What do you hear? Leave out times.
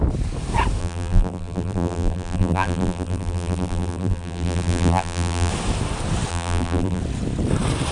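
Small dog giving short, sharp barks at irregular intervals, over the steady wash of small waves breaking on the shore.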